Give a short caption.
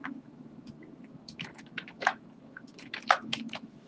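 Irregular, sharp little clicks and crackles close to the microphone, coming in uneven clusters at varying strength over a faint low hum.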